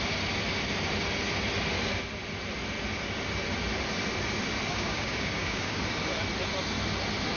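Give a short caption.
Steady whining roar of a parked jet airliner's engines running, with a constant high whine over the rumble.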